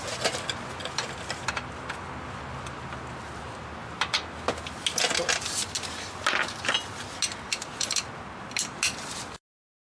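Steel breaker bar and socket clinking and clanking against the caliper bracket bolt as the bolt is fitted and worked loose by hand: irregular sharp metal clicks over a steady low hum, cutting off abruptly near the end.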